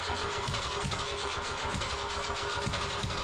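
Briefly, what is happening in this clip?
A Ford Transit's rebuilt 2.5-litre four-cylinder diesel being cranked by its starter for its first start after the rebuild, on starting spray: two short cranks.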